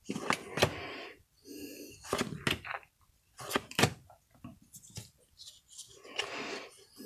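Stack of Topps baseball cards being flipped through by hand, one card at a time: an irregular run of short swishes and light snaps as each card slides off the stack.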